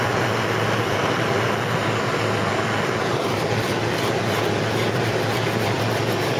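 Gas blowtorch flame hissing steadily while it heats the lead loading in a car body seam to melt it out. About halfway through, a brief falling tone.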